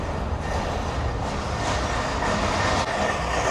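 Wheeled shopping cart rattling as it rolls over concrete, growing steadily louder.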